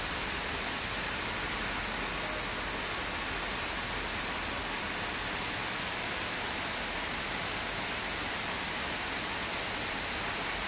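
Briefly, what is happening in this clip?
Steady rainfall, a dense even hiss without let-up.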